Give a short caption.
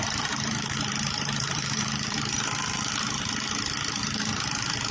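YAG laser welding machine at work, welding the seam of a hollow stainless steel sphere turning in a rotary chuck: steady mechanical machine noise with a low hum.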